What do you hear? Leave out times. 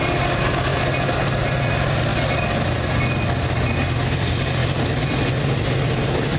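Commuter train's diesel locomotive running, a steady low rumble with a broad noisy wash over it.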